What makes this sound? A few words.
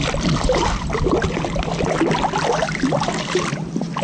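fish splashing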